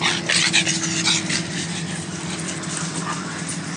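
A dog panting hard, with a few loud noisy breaths in the first second, then quieter.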